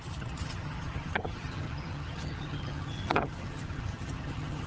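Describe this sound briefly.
Wind rumbling steadily on the microphone.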